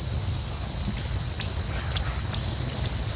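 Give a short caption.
Steady high-pitched drone of insects, unbroken throughout, over a low background rumble, with a few faint scattered clicks.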